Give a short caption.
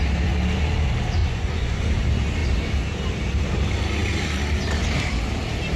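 Steady low vehicle rumble.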